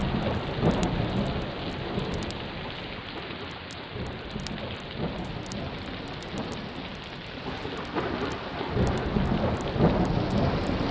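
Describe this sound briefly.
Heavy rain pouring steadily, with rolling thunder that swells and fades several times.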